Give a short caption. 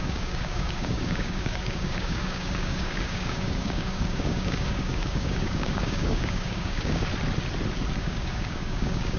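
Steady rain spattering on and around an Insta360 X4 camera, a dense, even patter of drops.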